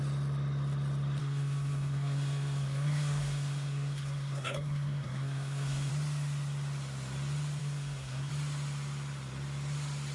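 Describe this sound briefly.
Dump truck's diesel engine running steadily at a raised idle, with a steady low hum, while the raised bed pours out a load of ABC fill and the dirt and gravel slide out with a hiss.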